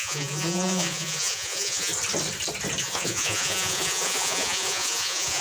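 Water gushing from a hand water pump's spout and splashing onto wet concrete, a steady rushing that runs on without a break.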